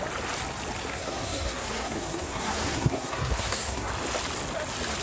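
Footsteps sloshing and splashing through shallow water on a flooded marsh trail, with wind rumbling on the microphone.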